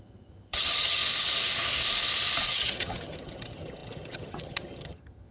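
Food sizzling in a hot frying pan. It starts suddenly about half a second in, stays loud and steady for about two seconds, then dies down into scattered crackles that stop about four and a half seconds in.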